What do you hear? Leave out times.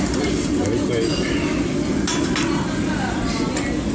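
Steady background chatter with scattered clinks of tableware and metal tongs on a charcoal grill's wire grate, while pork slices sizzle on the grill.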